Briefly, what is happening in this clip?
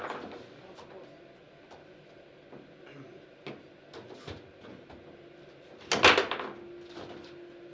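Table football in play: the hard ball struck by the rod-mounted players and knocking off the table, in scattered sharp knocks and quick clusters of knocks.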